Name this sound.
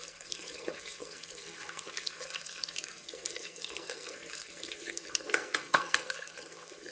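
water tap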